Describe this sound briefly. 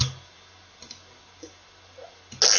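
A few faint computer mouse clicks between three short, loud noisy bursts.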